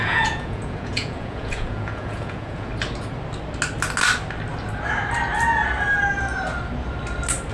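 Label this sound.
rooster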